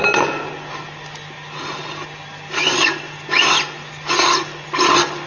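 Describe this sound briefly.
Steel bell-shaped puller piece being screwed by hand into the thread of the annular piston in a Westfalia separator bowl.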